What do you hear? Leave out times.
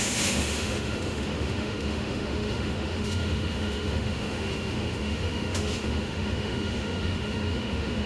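Steady low mechanical hum with a faint high whine over it, from running machinery.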